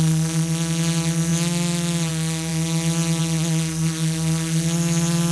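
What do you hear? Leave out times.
Camera drone's motors and propellers whining steadily in flight.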